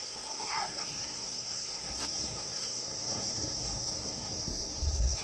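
Steady, high-pitched insect chorus. A short wavering vocal sound comes just under a second in, and a low thump about five seconds in.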